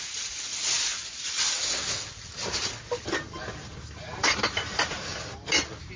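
Soft rustling, then a scatter of light clinks and knocks of hard objects being handled while gear is packed up, the two sharpest about four and five and a half seconds in.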